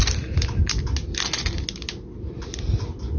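Clear cellophane packaging crinkling and crackling in the hands, with a run of small clicks. It is loudest near the start and again around a second in, and quieter just after the middle.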